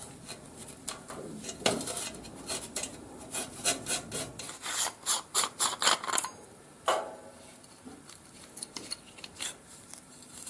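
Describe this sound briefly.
Hand work on an old street lamp: scraping and rubbing with small metallic clicks and clinks as debris is picked out of the steel-and-glass housing, a metal tool works inside the lamp-socket fitting, and glass panes are handled against the frame.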